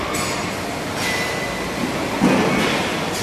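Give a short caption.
Steady machinery noise of an automotive body-welding line.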